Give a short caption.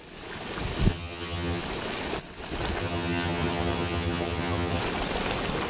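Geothermal mud pots and a steam vent hissing and bubbling.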